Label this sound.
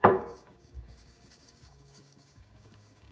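walnut shell filler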